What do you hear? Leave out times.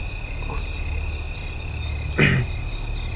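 Crickets chirping in a steady high-pitched trill over a low rumble, with scattered sharp clicks.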